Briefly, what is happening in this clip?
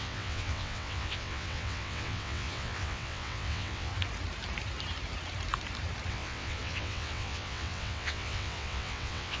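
Light rain: scattered drops ticking over a faint, even hiss, with a steady low rumble underneath.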